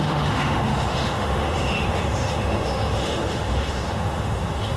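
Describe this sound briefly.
A pickup truck drives across the crossing.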